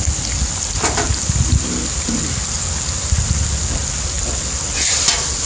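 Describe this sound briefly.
Chopped peppers and onions sizzling in bacon grease on a flat-top griddle, a steady hiss.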